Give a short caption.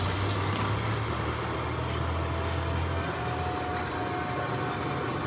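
A steady low mechanical hum under a constant hiss.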